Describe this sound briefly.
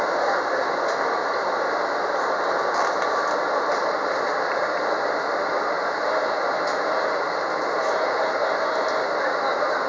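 Steady hum of a stationary JR West 213-series electric train's onboard equipment heard inside the car, with a few faint ticks now and then.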